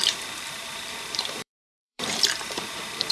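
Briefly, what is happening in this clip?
Filtered water from an MSR TrailShot pocket water filter dripping and trickling in faint, irregular spurts into a plastic bottle as the filter's bulb is squeezed slowly.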